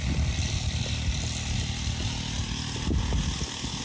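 Loaded wheelbarrow rolling up an asphalt driveway, a low rumble with irregular rattles and knocks from its wheel and tray, and one louder knock about three seconds in.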